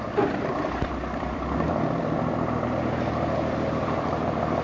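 A boat engine running steadily. About two seconds in its note steps up and gets slightly louder, and it holds there. There is a single sharp knock about a second in.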